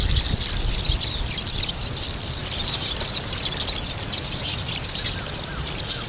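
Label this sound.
bird flock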